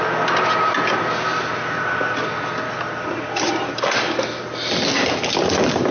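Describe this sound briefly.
Handling noise of electrical cable being fetched and worked.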